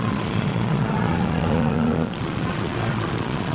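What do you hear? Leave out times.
Steady roadside traffic noise with indistinct voices mixed in.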